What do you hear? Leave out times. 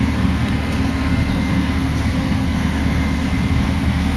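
A motor vehicle's engine running steadily at low speed.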